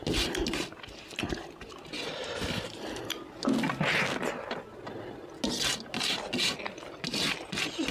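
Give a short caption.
A person chewing and eating buffalo meat.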